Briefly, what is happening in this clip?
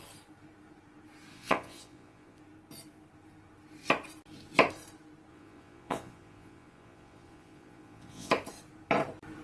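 Knife slicing Thai eggplants on a bamboo cutting board.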